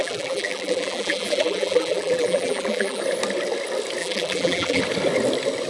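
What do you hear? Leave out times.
Underwater sound picked up by a camera in its dive housing.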